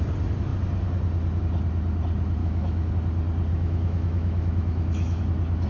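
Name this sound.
engine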